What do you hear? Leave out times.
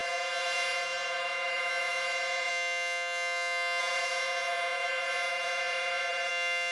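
ACA Banshee 115-C electromechanical siren sounding its steady Alert signal in a routine monthly test, holding one unbroken, unwavering pitch.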